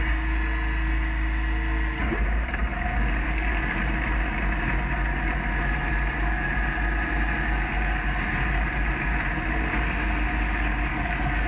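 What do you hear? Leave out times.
Kubota zero-turn mower with a 54-inch deck running steadily while mowing, its engine and spinning blades making a constant loud drone over a heavy low rumble.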